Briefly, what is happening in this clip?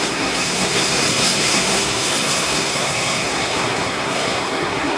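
Kitakinki Tango Railway railcar running slowly into the station and past close by.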